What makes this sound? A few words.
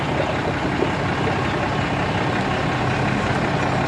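truck engine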